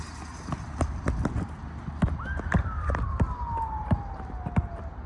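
A basketball being dribbled on the ground, bouncing about every half second to second. From about halfway, a long whistle-like tone slides slowly down in pitch for about two and a half seconds.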